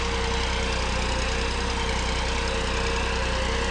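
Massey Ferguson 9500 tractor's diesel engine running steadily under load, pulling a three-bottom mouldboard plough at full depth through dry soil, with a steady tone over the engine's drone.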